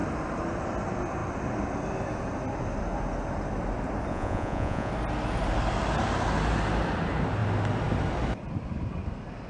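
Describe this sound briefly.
Translohr rubber-tyred tram running along the street, a steady rumble mixed with street traffic.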